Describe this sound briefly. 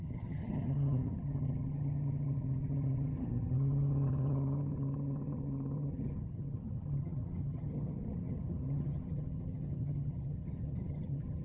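1990 Ford Mustang 5.0's freshly built 311 ci small-block V8, with a Comp XE274HR cam and a BBK off-road H-pipe exhaust, running as the car is driven while the new engine is broken in. The revs climb gradually and drop back several times.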